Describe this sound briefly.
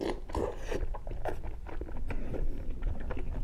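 Close-miked chewing of spicy stew and chewy rice cakes (tteok).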